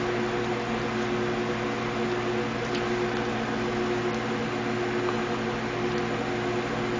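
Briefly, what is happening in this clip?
A steady machine hum made of several held tones.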